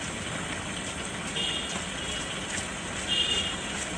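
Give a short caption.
Aquarium air bubbler and filter running: a steady bubbling and trickling of water.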